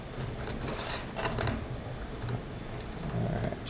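Scattered light clicks and scrapes of a metal circular power-cable connector being lined up and worked onto its socket on a seismic data logger, a few separate ticks with gaps between them.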